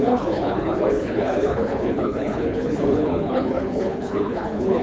weinhaus sittl zum goldenen pelikan
wien, October 2009